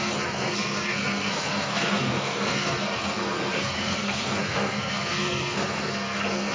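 Tap water running steadily into a basin or onto the floor, with a low steady hum underneath.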